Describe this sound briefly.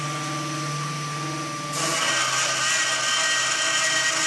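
Homemade CNC router's spindle motor running at speed and routing lettering into a wooden board, with steady whining tones from the machine.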